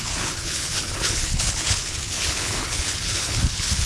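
Tall grass rustling and brushing as a small alligator is dragged through it on a catch pole, with low wind rumble on the microphone.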